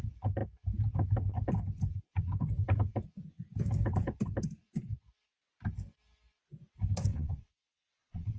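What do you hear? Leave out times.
Typing on a computer keyboard in several irregular runs with short pauses, the key clicks carried on dull low thumps.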